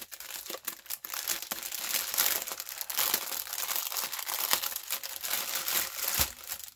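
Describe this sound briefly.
Clear plastic bag of diamond-painting drills crinkling and crackling as it is handled and worked open.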